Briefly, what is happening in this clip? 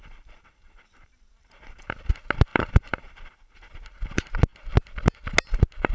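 Handling noise from a GoPro camera in its housing on a dog's collar as the dog moves: rapid knocks and clicks with scraping and rubbing, in bursts broken by a few short pauses.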